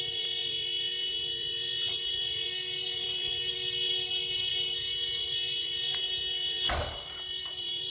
Soundscapes > Urban
Car fire burning tires explosion horn
Sound of a car on fire at night : intense crackling flames, tires bursting one by one, and a continuous car horn that stops due to heat. Recorded from my apartment, at the window, with a smartphone microphone (Samsung Galaxy S22), across the street (I called the firemen immediately, just to be safe). Note : Audio comes from a video sped up x2, resulting in faster and slightly higher-pitched sounds.